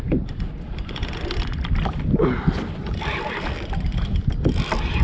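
Wind buffeting the microphone over the wash of sea water around a fishing kayak.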